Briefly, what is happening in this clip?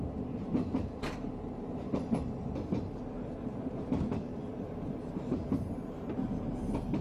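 Passenger train running along the line, heard from inside the carriage.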